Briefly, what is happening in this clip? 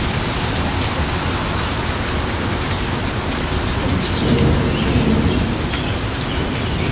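Steady rain falling.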